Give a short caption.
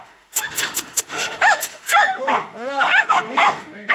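Young white dog on a rope yelping and whining in rapid, high-pitched cries.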